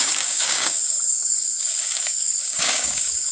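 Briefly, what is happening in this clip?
Steady high-pitched insect chorus.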